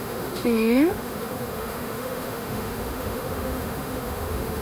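Honeybees buzzing in a steady hum around an open hive, the flying bees of a colony just shaken off its combs in a shook swarm. About a second in, a brief louder rising buzz stands out.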